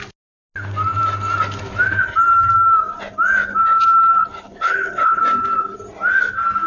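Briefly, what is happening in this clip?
A person whistling to call street dogs to food.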